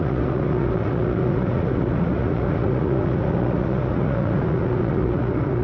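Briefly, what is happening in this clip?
Motorboat engine running steadily under way, with wind and water noise.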